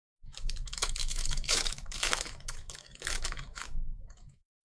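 Silver foil wrapper of a 2020 Panini Contenders Football hobby pack being torn open and crinkled by hand: dense crackling for about four seconds.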